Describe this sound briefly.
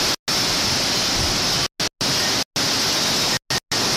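Hurricane-force wind from a microburst blowing hard over the camcorder's microphone: a loud, steady, hissing rush of wind.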